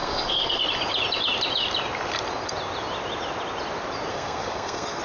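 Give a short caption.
Forest ambience: a steady rustle of wind through the trees.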